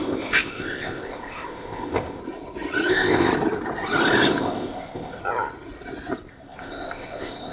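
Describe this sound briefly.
Electric motors of two 1/10-scale RC trucks, an Axial SCX10 crawler and a basher, whining as they drive.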